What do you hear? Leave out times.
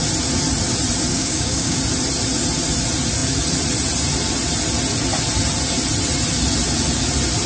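Steady hiss of a laboratory vacuum line pulling air and cold methanol through a Büchner funnel and filter flask during vacuum filtration, with a faint low hum underneath.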